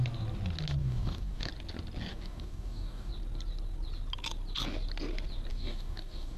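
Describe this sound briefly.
Crisp fried potato sticks being bitten and chewed.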